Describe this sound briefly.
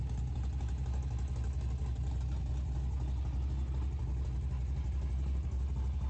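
V8 with a Tick Performance Stage 2 SNS camshaft idling steadily through a Borla XS muffler.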